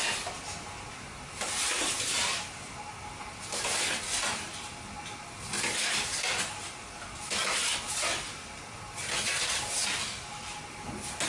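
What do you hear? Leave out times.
Playing cards being handled.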